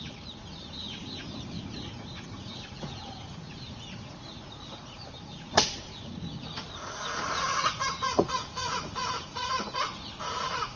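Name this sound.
chicken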